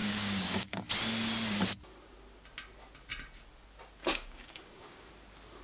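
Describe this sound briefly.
Electric hand drill running, drilling small holes into a copper boiler backplate for 7 BA screws, with two brief pauses.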